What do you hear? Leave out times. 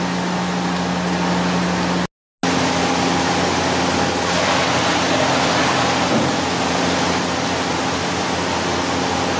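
Steady low hum and hiss.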